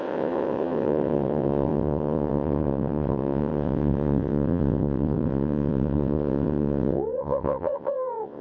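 Strong wind buffeting the microphone over the rush of breaking surf. About seven seconds in, a short high-pitched tone rises and falls for about a second.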